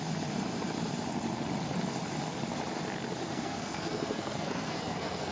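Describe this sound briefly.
Bell 206 JetRanger turbine helicopter running on the ground with its main rotor turning.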